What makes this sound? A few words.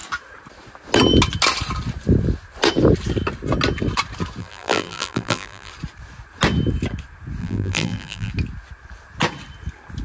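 knocking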